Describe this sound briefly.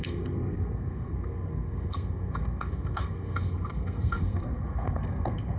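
Small clicks and taps of plastic and metal parts of a drill bit sharpener being handled and fitted together.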